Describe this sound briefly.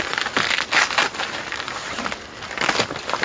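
Tent fabric crinkling and rustling in irregular bursts as the door panel is handled and pressed into place.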